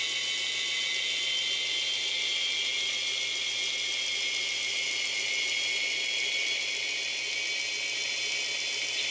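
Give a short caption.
Sound decoder playing an EMD SD40-2 diesel locomotive engine sound through a single small loudspeaker: a steady, thin mechanical drone with little bass.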